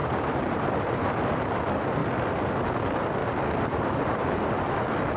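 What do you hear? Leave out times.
Strong wind buffeting the microphone: a steady, loud, low rushing noise that covers all other sound.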